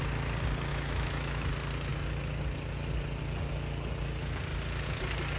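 Walk-behind gas snowblower running steadily under load, its engine making a low drone under a constant rushing noise as the auger and chute throw snow.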